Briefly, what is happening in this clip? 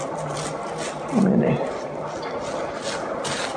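Thin plastic grocery bag crinkling and rustling as hands press and smooth it over a disc of dough on a countertop.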